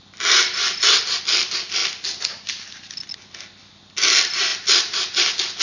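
Hacksaw cutting through a polyethylene foam pool noodle with quick back-and-forth strokes, about three a second. There are two runs of strokes with a short pause about three seconds in.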